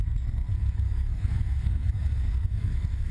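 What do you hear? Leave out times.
A sportfishing boat backing down hard: a loud, steady low rumble of the engines and churning wake.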